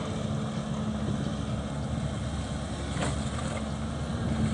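Caterpillar 323D hydraulic excavator's diesel engine running steadily with a low hum while the machine works, swinging its boom and dumping sand from the bucket.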